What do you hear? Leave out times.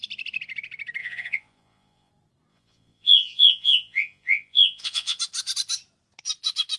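Cucak ijo (green leafbird) singing: loud, varied phrases of rapid chattering trills mixed with held, clear whistled notes and quick rising and falling notes.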